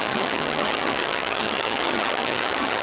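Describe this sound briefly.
Steady rushing of shallow creek water flowing over riffles.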